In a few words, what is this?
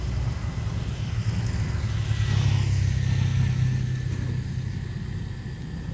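vehicle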